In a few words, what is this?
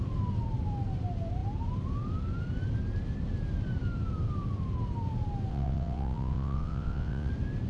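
siren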